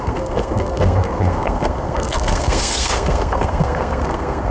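Someone eating spicy ramen mixed with Chapagetti noodles: a short slurp of noodles about halfway through, between chewing and small mouth clicks.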